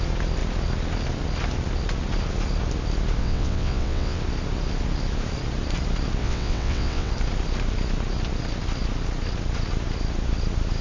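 Crickets chirping steadily, a short high chirp repeating about three times a second, over steady low background noise.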